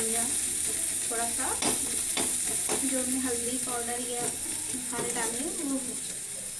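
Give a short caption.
Sarputiya gourd frying in oil in a steel kadhai: a steady sizzle.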